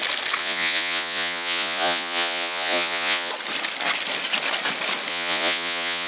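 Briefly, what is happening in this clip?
Seawater sloshing and a plastic bag crinkling as a sea cucumber is turned over inside the bag, with many small crackling ticks.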